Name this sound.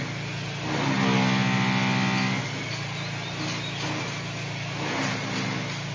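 engine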